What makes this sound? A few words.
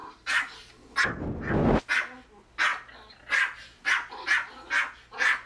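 dog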